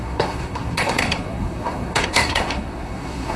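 Typing on a computer keyboard: a few irregular key clicks in small clusters, with pauses between them.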